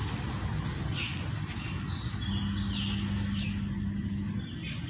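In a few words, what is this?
bird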